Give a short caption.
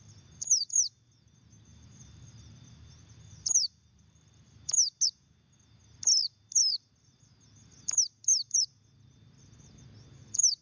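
Buxtoni white-eye (pleci) giving its double call.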